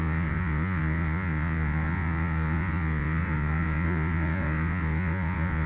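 A steady high-pitched trill held on one note, over a low steady hum.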